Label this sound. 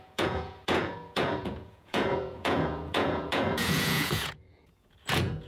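metal cage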